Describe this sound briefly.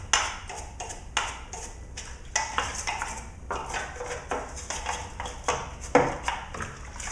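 Brush scrubbing pitch gum and grime off a chainsaw's housing, wet with Simple Green cleaner.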